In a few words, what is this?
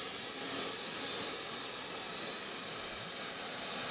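jet engine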